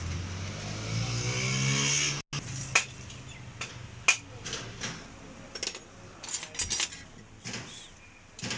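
A motor runs and rises steadily in pitch for nearly three seconds, then cuts off abruptly. After that come light metal clinks and taps, a few seconds apart, as a screwdriver and fingers work inside the governor housing of a Fiat 640 tractor's diesel injection pump clamped in a vise.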